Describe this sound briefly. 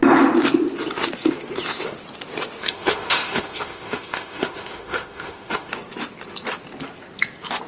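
Close-up chewing and biting of grilled beef, with soft crunches.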